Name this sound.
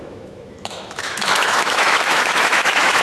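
audience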